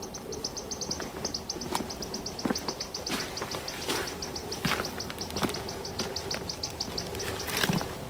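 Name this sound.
chirping, footsteps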